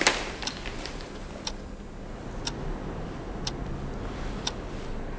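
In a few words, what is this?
clock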